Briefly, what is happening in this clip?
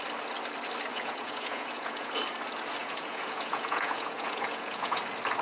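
Steady hiss of pots cooking on the stovetop, with scattered sharp clinks of utensils against cookware.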